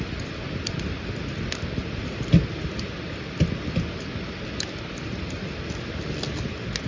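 Wood fire crackling in a small metal fire pit, with scattered faint ticks and pops over a low steady hiss. Three dull thumps, the loudest sounds, stand out near the middle.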